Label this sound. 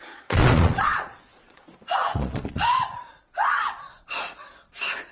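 shotgun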